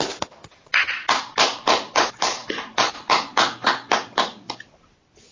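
Hand clapping: a few scattered claps, then a steady run of about fourteen claps at three to four a second, stopping about four and a half seconds in.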